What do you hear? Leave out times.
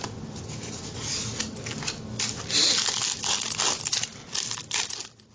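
Foil wrapper of a Magic: The Gathering booster pack being torn open and crumpled in the hands.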